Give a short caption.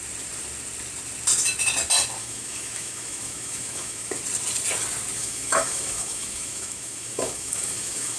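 Wooden spatula stirring chicken and potato pieces in a large aluminium pot.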